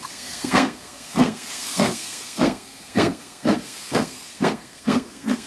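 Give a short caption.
GNR No. 1744, an N2 class 0-6-2 tank steam locomotive, starting a train away: a hiss of steam.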